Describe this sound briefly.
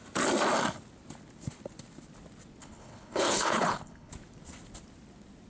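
Plastic snow shovel blade scraping across a snow-covered sidewalk, pushing snow.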